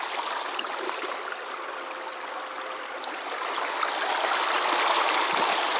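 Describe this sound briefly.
Small rocky forest creek running: a steady rush and babble of water over stones.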